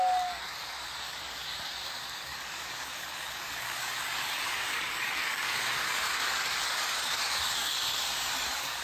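Lionel Pennsylvania Flyer toy steam locomotive finishing a two-tone whistle blast, then running around the track with a steady hissing run sound that swells as the train comes near and fades near the end.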